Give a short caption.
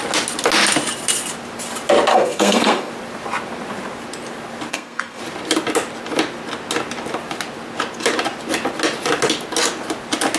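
Plastic display bezel of a Compaq CQ70 laptop being pried off by hand.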